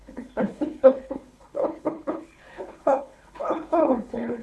The sound of my mother having a good laugh over the constant miowing of her cat all the time and says i think its all crazy. Very natural that i thought was good enough to share.
cats, funny, humour, laugh, miow